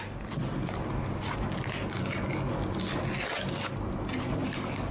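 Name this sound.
wrapper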